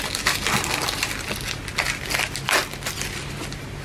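Packaging crinkling as a small canvas pad is unwrapped and turned over in the hands, a run of small crackles with one sharper, louder crackle about two and a half seconds in.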